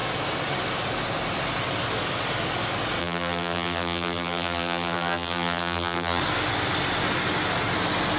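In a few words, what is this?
tractor engine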